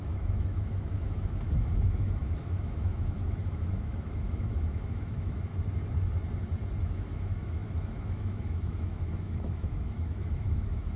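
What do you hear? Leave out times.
Steady low rumble of a car's engine and tyres heard from inside the moving cabin.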